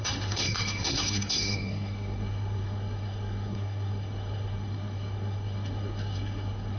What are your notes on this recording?
Mikrofon innen / microphone inside, (Zoom H2, builtin mics, 120°)